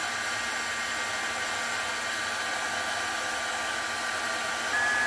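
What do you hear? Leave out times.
Electric heat gun running.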